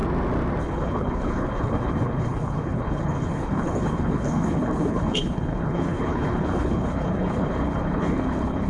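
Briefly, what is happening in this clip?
Motorcycle riding at road speed, its engine rumble mixed with heavy wind noise on the camera microphone.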